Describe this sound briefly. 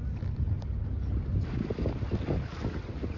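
A boat's engine hums steadily and low while the boat moves over the water.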